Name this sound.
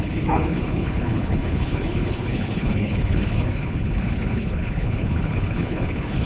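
traffic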